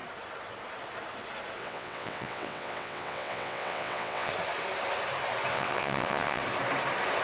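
Model train running on the layout's track: the rumble of its wheels on the rails grows steadily louder as it approaches and then runs past close by.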